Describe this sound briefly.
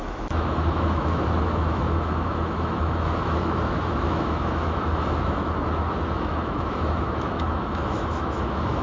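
Steady road and engine noise heard from inside a moving car, a low rumble with tyre hiss.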